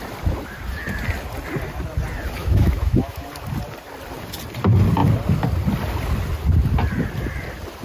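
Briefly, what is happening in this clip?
Shallow water splashing and lapping around a wooden dugout canoe, with wind buffeting the microphone. Irregular knocks and thuds come from the canoe and a plastic basket being handled.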